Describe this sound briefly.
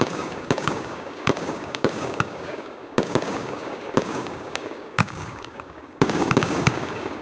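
Rubro 'Zero Tolerance' 152-shot firework cake firing.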